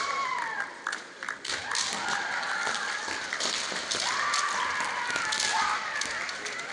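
Kendo players' drawn-out kiai shouts over a string of sharp clacks of bamboo shinai striking and feet stamping on the wooden floor, with a louder crack near the end.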